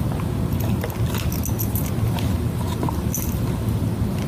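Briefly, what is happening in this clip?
King Shepherd dog gnawing on a pink rubber chew toy.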